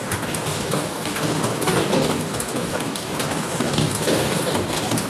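Hailstorm: hailstones pelting a parked car and the street, a dense, steady clatter of countless small impacts.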